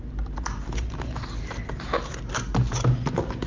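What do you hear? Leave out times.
Scattered light clicks and taps from handling thin plastic slime tubs and peeling sticker labels on a wooden table.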